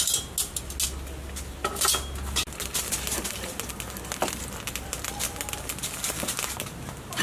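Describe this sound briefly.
Metal tongs clinking against a wire grill rack and a plate as grilled fish is lifted off.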